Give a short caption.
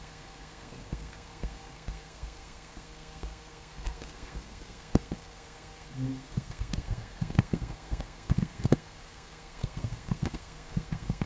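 Computer keyboard typing.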